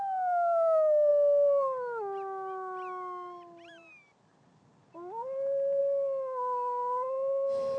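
Coyote howling: two long howls. The first rises, then slides down, with a few short high yips near its end. The second rises, holds steady and fades off at the end.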